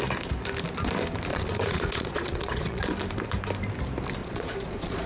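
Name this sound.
plastic bag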